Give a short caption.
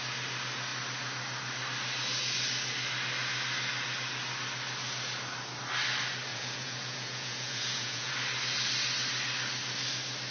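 CNC vertical mill chamfering an aluminium part with a 1/2-inch chamfer tool under flood coolant: a steady hiss of coolant spray and cutting, over a steady low hum from the direct-drive spindle at about 7,600 rpm.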